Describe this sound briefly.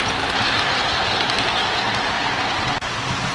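HO-scale model train running around a looped track, its wheels and motor giving a steady rolling hiss.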